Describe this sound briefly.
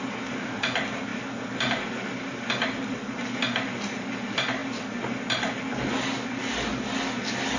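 Armstrong-Blum Marvel No. 2 draw-cut power hacksaw running slowly on a flat belt from a gear-reduction motor.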